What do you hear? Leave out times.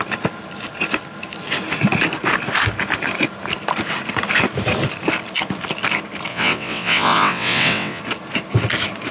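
Close-miked eating of instant noodles topped with popcorn chicken: chewing and biting with scattered small clicks from a fork and paper cup.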